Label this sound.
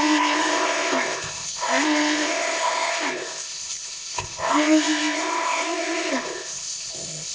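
blender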